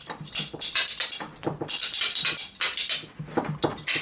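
A pair of metal spoons played as a percussion instrument, rattled between hand and knee. It gives quick runs of clacks with short pauses between them.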